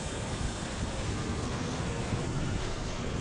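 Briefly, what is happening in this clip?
Surf breaking and washing over coastal rocks, mixed with wind buffeting the camera microphone: a steady loud rushing hiss with a low rumble.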